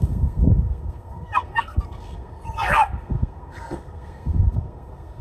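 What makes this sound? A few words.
dog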